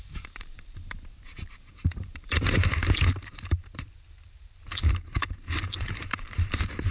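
Irregular bursts of rustling and scraping with wind buffeting the microphone, as a paraglider pilot handles the camera beside his landed wing. The loudest bursts come about two and a half seconds in and again in the second half.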